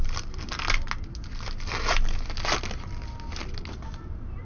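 Crinkling and tearing of a trading card pack's wrapper as it is handled and opened, strongest in the first three seconds and thinning out after.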